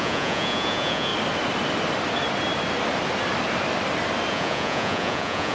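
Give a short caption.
Whitewater rapids rushing steadily: a continuous, even noise of churning water.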